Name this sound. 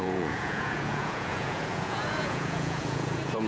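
vehicle traffic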